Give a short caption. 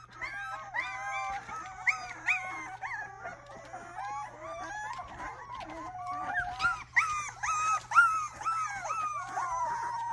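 A litter of young Rottweiler puppies whining and squealing together in many overlapping high-pitched cries that rise and fall, over a steady low hum.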